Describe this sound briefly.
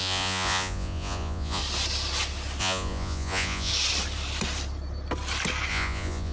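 A concrete rake and a screed board scraping through wet concrete as it is spread and levelled, in repeated swishing strokes.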